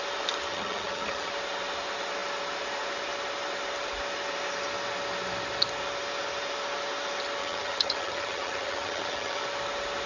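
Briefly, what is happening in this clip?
Steady rushing blower noise with a constant hum, typical of a gas forge running while a blade is brought up to hardening heat, with a few light metallic clicks.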